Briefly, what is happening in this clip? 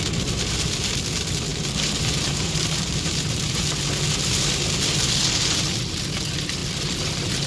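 Heavy rain pelting a car's roof and windshield, heard from inside the cabin, over the rumble of tyres and engine on a wet road.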